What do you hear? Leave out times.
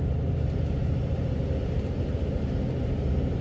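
Heavy truck engine running steadily as it drives slowly on a gravel road, heard from inside the cab as a low, even rumble.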